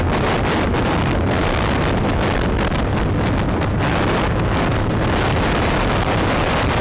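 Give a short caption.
Heavy wind buffeting on the microphone of a moving motorcycle, loud and unbroken, with the bike's engine droning low underneath.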